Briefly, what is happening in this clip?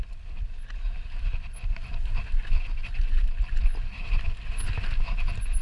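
Mountain bike rattling and clattering down a rough rocky path, tyres crunching over stones.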